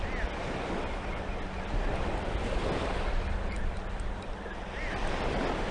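Small surf waves washing up onto the sand at the water's edge, swelling twice, with wind rumbling on the microphone.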